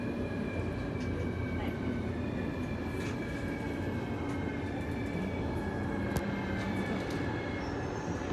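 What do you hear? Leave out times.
Metro train heard from inside the passenger car.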